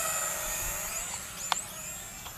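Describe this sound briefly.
Toy camera quadcopter's four motors and propellers whining in flight, the pitch rising and falling over and over as the throttle and stick inputs change.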